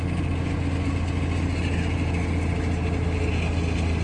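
Mercedes-Benz truck's diesel engine running at a steady low hum, heard from inside the cab.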